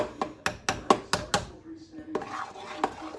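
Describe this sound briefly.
A utensil stirring mashed potatoes in a metal pan.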